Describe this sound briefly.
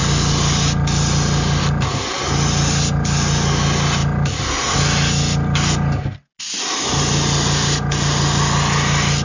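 Airbrush spraying gold paint onto a fishing lure.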